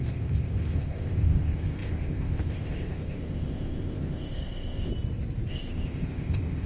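Steady low rumble of wind buffeting the microphone beside the flooded river. Two short high bird chirps come near the start, and faint thin bird whistles about halfway through.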